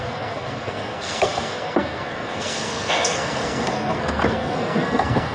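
Car assembly-line ambience: a steady factory hum and hiss with a few sharp clicks and knocks of trim parts being handled and fitted inside the car body.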